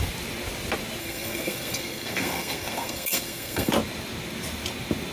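A few knocks and clunks as an LED TV is handled and turned over on a workbench: one about half a second in, then a cluster of louder ones a little past halfway.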